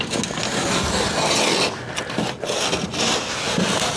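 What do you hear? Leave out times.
Utility knife blade cutting through the back paper of a snapped drywall sheet.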